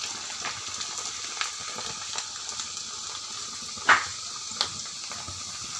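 Samosa rolls deep-frying in hot oil in a wok: a steady sizzle with scattered pops and crackles, the loudest just under four seconds in.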